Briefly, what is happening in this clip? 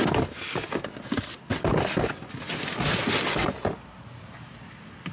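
Cardboard boxes being shifted and set down in a car's cargo area.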